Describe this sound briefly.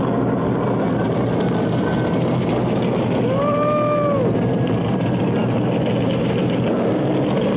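NASCAR truck-series race trucks' V8 engines running loud and steady as the trucks roll slowly past on pit road.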